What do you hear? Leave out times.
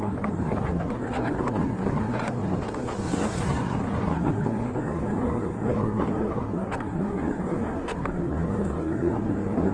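Wind rushing over the microphone of a moving scooter at highway speed, a loud, steady rush.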